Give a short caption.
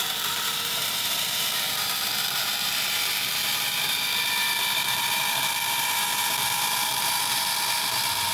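Vertical band saw cutting sheet steel along a paper template: a steady, high-pitched rasp of the blade teeth in the metal.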